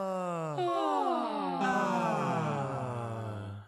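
Ensemble of high and low voices singing overlapping downward pitch glides, a new wave of falling slides about every second. The voices cut off together just before the end.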